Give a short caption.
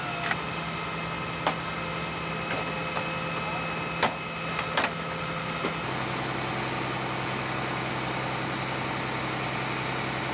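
Flatbed tow truck winching a car up onto its tilted bed.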